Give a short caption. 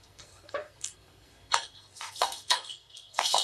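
Irregular light clattering and knocking of small objects.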